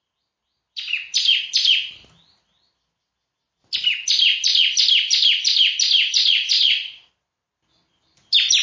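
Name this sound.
prinia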